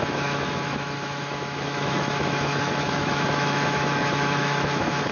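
Modified 1995 Piaggio Free 50 scooter's small two-stroke single-cylinder engine held at high revs at full speed, a steady drone that keeps one pitch.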